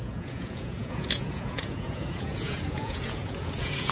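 A small hand-held stone striking a roasted cashew shell to crack it open, with one sharp knock about a second in, a fainter one just after, and a few light cracks of shell.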